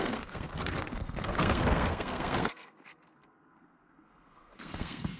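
A tent door zipper is pulled open in one continuous rasp lasting nearly three seconds. A shorter burst of rustling follows near the end.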